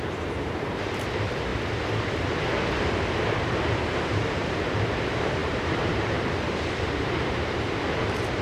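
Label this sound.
ocean surf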